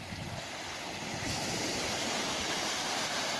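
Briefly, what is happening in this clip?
Small waves washing up a shell-strewn beach.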